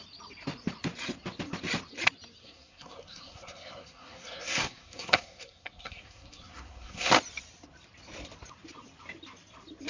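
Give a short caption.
Power drill with a hole saw cutting through a wooden board.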